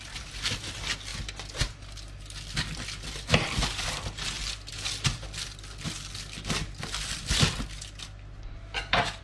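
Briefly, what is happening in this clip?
Aluminium foil crinkling and rustling under the hands while a kitchen knife cuts a garfish into sections on it, with a few sharper knocks as the blade goes through.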